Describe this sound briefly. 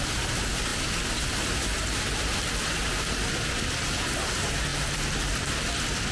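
Heavy rain pouring down onto the road and pavement, a steady hiss with a low rumble underneath.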